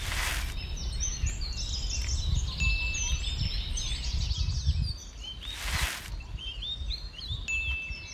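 A chorus of small birds chirping and twittering, with brief whistled notes. There are two short whooshes, one about half a second in and one about five and a half seconds in, over a low rumble.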